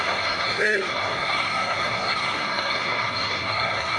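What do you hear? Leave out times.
Small horizontal drill rig running, its drill rod turning into rock.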